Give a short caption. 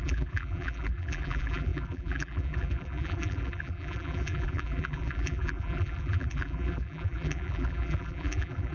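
Steady low rumble of a moving bicycle's ride picked up by a seat-post-mounted GoPro Hero 2 in its housing: road vibration and air rushing past while riding along a paved road, with occasional faint clicks.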